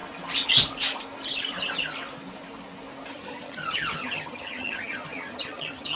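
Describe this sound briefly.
Budgerigar chattering in quick, high chirps.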